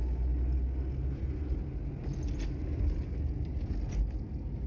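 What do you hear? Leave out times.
Road noise inside a moving car: a steady low rumble of engine and tyres, with scattered light clicks and knocks.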